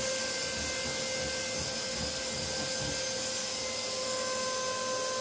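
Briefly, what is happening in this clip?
Vacuum cleaner running steadily with a high motor whine while it is used to groom a Bernese mountain dog's thick coat.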